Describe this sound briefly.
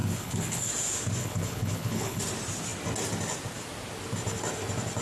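Pen writing on paper.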